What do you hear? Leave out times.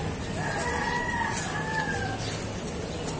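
A bird calling.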